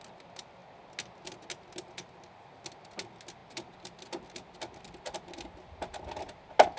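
A string of light, sharp clicks and taps from hand work on a timber log, irregular at about two or three a second, with one louder knock about six and a half seconds in and a short cluster near the end.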